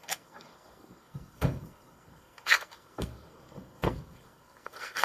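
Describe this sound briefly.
Irregular knocks, clicks and light rattles of small hard objects being moved about.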